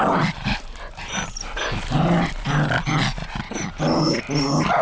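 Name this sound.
dog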